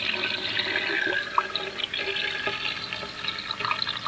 Sound effects > Objects / House appliances
Washing machine drain sound - water draininig
Recorder was over the plug that the washing machine drains to. You can hear water filling the pipes and then gurgling as it empties.